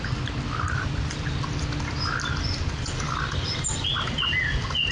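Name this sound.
bird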